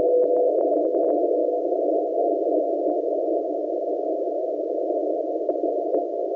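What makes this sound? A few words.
radio beacon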